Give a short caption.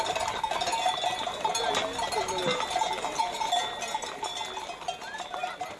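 Sonnailles, the bells worn by a roussataïo herd of Camargue mares, jangle continuously as the herd walks along a road, over the clatter of many hooves on the tarmac.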